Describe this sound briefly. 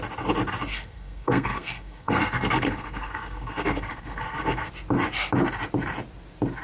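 Pen writing on paper.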